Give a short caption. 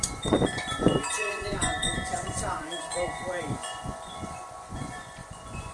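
Wind chimes ringing, many overlapping bell-like tones sounding and dying away.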